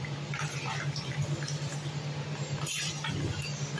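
A steel spoon stirring a thin batter of gram flour and buttermilk in a steel bowl, with wet stirring and a few short clicks of the spoon against the bowl, the loudest about three seconds in. The flour is being worked in so that no lumps form. A steady low hum runs underneath.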